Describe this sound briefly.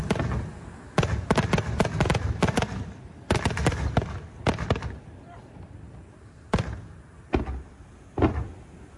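Fireworks display.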